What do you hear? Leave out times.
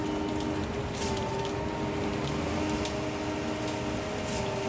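Concrete mixer truck with its drum turning: a steady mechanical whine and hum.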